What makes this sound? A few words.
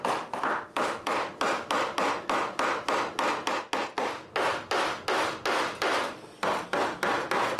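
chisel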